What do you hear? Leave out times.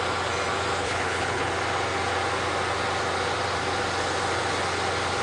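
Standing NJ Transit passenger train's locomotive running at rest, a steady hum of many held tones with a strong low drone.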